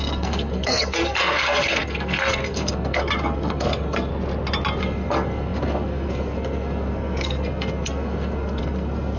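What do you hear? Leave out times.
Steel tie-down chain clanking and a ratchet load binder being worked by hand, its pawl clicking in irregular runs, while the chain is tightened over a dozer on a lowboy trailer.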